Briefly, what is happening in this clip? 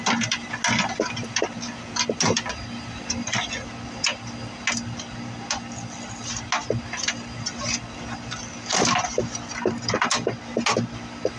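Irregular clicks and taps of plastic wire-harness connectors being unplugged and cables pulled loose against the sheet-steel back panel of a flat-screen TV.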